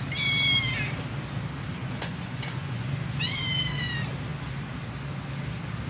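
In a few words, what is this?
kitten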